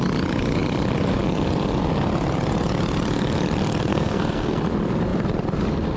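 Minibike's small engine running steadily, with no rise or fall in level.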